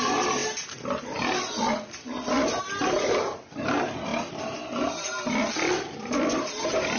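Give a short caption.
A pregnant sow squealing loudly, almost without a break, excited as she waits for her feed.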